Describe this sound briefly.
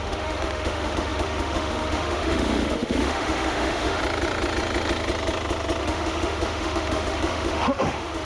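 Beta enduro motorcycle engine running at low revs, blipped up in repeated bursts of throttle as the bike is worked slowly over rocks, with a few sharp knocks in between.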